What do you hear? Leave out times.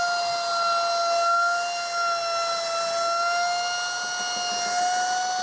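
Compact trim router running as it routes a chamfer along the edge of a wooden rafter board, a high motor whine.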